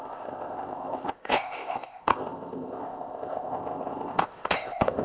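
Skateboard rolling on asphalt with several sharp clacks of the board: two in the first half, then three in quick succession near the end as the skater goes for the metal rail.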